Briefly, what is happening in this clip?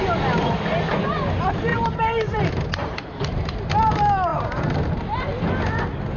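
Steel roller coaster train running through its course, heard from the front row: a steady rush of wind and a low rumble of the wheels on the track. Riders scream and yell in short rising and falling cries at several points.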